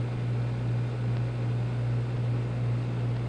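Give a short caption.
A steady low mechanical hum, like a motor or fan running.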